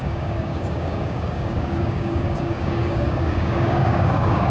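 Boeing 737-300's CFM56-3 turbofan engines running as the jet moves along the runway: a steady hum and rumble, with a rush that grows louder near the end.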